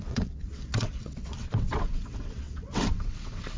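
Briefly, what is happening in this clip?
Handling noise: about half a dozen short taps, clicks and rustles as a hand touches the car battery and parts in the engine bay, with the camera being moved about.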